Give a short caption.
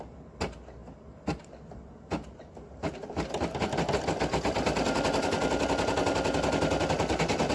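Brother PE800 embroidery machine sewing a placement stitch.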